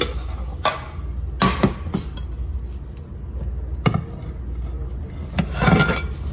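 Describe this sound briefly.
A plate and a frying pan knocking and clinking as an omelet is turned out of the pan onto the plate and slid back into the pan to cook the other side: a string of sharp knocks.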